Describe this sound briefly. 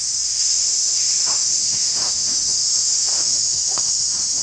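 Steady, high insect drone, such as cicadas or crickets, holding without a break. Faint short rustles and small sounds come and go beneath it.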